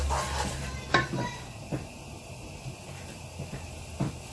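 Wooden spoon stirring a butter-and-flour roux in a nonstick frying pan, the rapid scraping stopping about a second in, followed by one sharp knock and a few lighter knocks.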